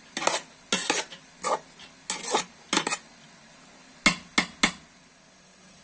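A metal spoon scraping and clinking against a metal pot as cooked rice is mixed: a run of quick strokes that ends with three sharp taps about four and a half seconds in.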